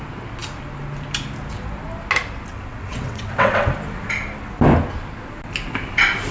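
Close-up eating sounds of a person eating duck adobo and rice by hand: scattered small clicks and soft squishes of fingers working the food on a plate, with mouth sounds of chewing. A single sharp knock about four and a half seconds in is the loudest sound.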